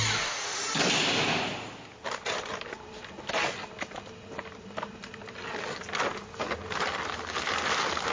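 A single loud bang about half a second in, dying away over roughly a second. It is followed by scattered small cracks and rustles, like footsteps and branches being pushed through bushes.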